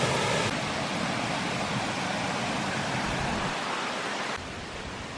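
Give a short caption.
Water pouring over a small concrete weir into a pool, a steady loud rush.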